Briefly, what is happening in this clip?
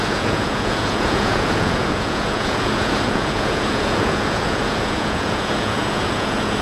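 Wind rushing over the on-board camera's microphone on a Bixler 2 foam RC plane in flight, under the steady hum of its brushless motor and 8x5 propeller.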